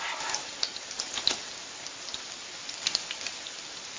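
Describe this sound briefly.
Potato fritters sizzling in hot oil in a frying pan, a steady hiss with many small crackling pops.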